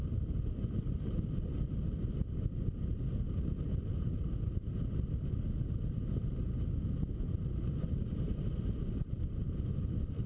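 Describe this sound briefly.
Steady rush of wind buffeting the microphone of a camera mounted on a hang glider in flight, a constant low rumble.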